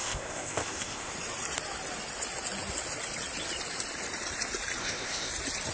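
Steady flowing water, like a small stream, with a high even hiss above it and a few faint light clicks.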